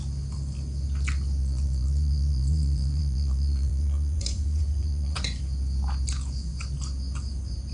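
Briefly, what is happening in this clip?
Close-up chewing and biting of rice, bamboo-shoot vegetable and chicken, with scattered sharp clicks of a spoon on the plate, over a steady low hum.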